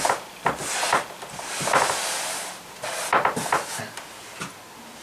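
Rustling and rubbing of a fabric quilt block being pressed and smoothed onto a flannel design wall, with a few light knocks and clicks of handling.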